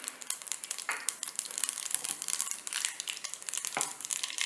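Mustard seeds and urad dal sizzling and crackling in hot gingelly oil in a small pan, the tempering (tadka) stage, with many quick small pops over a steady hiss.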